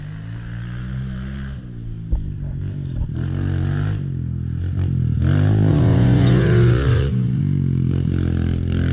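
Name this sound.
dirt bike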